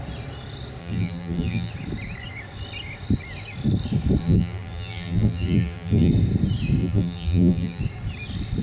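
Birds singing, one repeating a short high note over and over among scattered chirps, with irregular low rumbles of wind buffeting the microphone that grow louder about three and a half seconds in.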